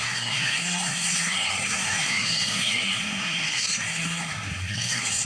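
Demolition derby cars' engines running and revving together, one engine held at a steady pitch for about three seconds from about half a second in.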